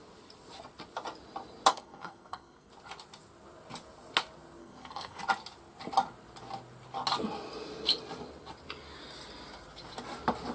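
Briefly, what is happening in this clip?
Irregular light clicks, taps and scrapes of a tool and fingers working the CIA chip out of its socket on an Amiga A500 motherboard without a proper extraction tool, some clicks coming in quick clusters.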